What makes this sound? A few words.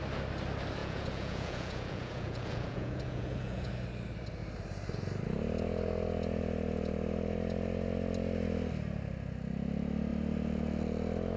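scooter engine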